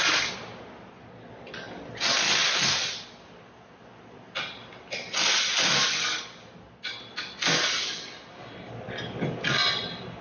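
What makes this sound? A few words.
impact wrench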